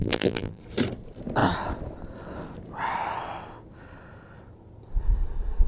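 Quick clicks and knocks as a striped bass is handled and lifted out of a mesh landing net. Two longer breathy rushes follow, and a low rumble comes near the end.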